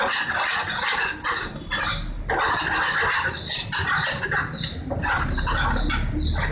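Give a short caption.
Wire whisk beating a thick chocolate cream mixture in a metal pan, the wires scraping and squeaking against the pan in rapid strokes with brief pauses.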